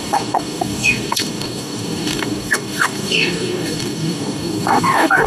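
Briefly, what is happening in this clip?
Newborn puppies whimpering and squealing in high, wavering calls.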